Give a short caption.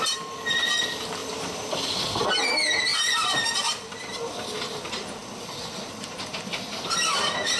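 Narrow-gauge steam tank locomotive moving slowly, with a steady hiss of steam and several high wavering wheel squeals from the track.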